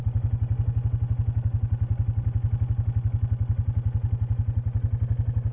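Quad (ATV) engine running steadily, heard from the seat, with a fast, even pulsing beat that holds at the same pace throughout.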